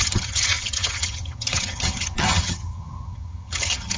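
Sticker sheets being handled and stickers peeled off, a run of crinkling and tearing sounds. A sharp click comes a little before two and a half seconds in, and a low hum sits underneath from about one and a half seconds in.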